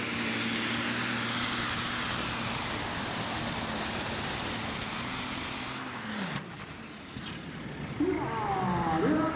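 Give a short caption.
Mad Max Stage 5 pulling tractor's engine revved up at the line.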